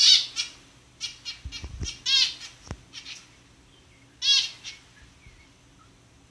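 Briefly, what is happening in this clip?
Zebra finch calling: short calls.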